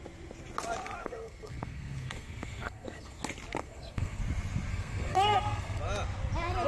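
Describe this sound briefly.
Players shouting across a cricket field.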